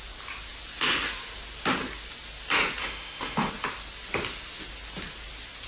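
A string of short, faint knocks and clicks, irregularly spaced, about eight of them over four seconds, against near-silent room tone.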